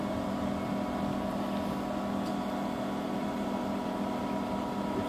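Pool pump motor running with the spa circulation on: a steady electric hum with several held tones, unchanging throughout.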